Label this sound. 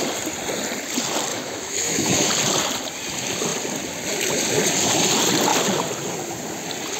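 lake waves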